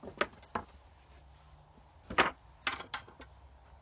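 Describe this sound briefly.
A series of sharp, irregular knocks and clacks, about seven.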